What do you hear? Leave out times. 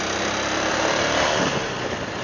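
Motorcycle riding along a highway: a steady rush of wind over the microphone mixed with the running engine and tyre noise.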